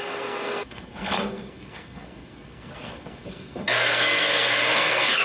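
Electric miter saw switched on about three and a half seconds in, running at full speed for a second or so while rough-cutting wooden trim, then winding down with falling pitch near the end.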